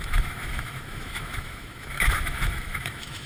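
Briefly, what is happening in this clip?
Skis hissing and scraping through powder and chopped-up snow, with wind rumbling on the camera's microphone. Several short scrapes or thumps over bumps.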